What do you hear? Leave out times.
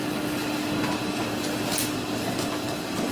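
Steady hum of a stopped JR Kyushu 305 series electric train.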